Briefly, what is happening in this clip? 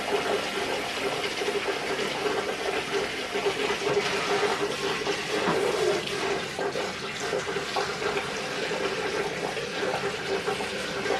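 Kitchen faucet running water into a metal pot in the sink as it is rinsed out, over a steady hum.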